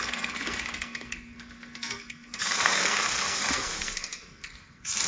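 Dirt bike drive chain clicking rapidly over the sprockets as the rear wheel is turned by hand. Then two loud hissing bursts of aerosol chain lube are sprayed onto the chain, the first about halfway through and the second near the end.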